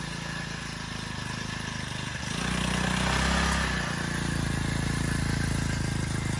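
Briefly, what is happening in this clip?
Hangkai 4 hp four-stroke outboard motor, a Honda GXV50 clone with a homemade exhaust muffler pipe, pull-started warm without choke. It catches at once and runs steadily, its speed shifting a few times.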